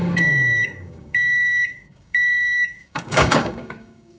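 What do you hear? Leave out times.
Microwave oven running with a low hum that winds down as the cycle ends.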